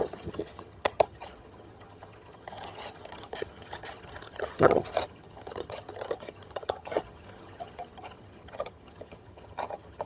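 Scissors cutting card: short irregular snips with light paper rustle between them, one louder snip about four and a half seconds in.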